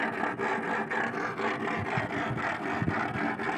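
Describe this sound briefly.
An iron rod rubbed rapidly back and forth against a rusty iron stake driven into the sand, making a steady rasping scrape with a ringing, squeaky tone. This is the noise used to drive sea worms (sasing) out of the sand so they need not be dug up.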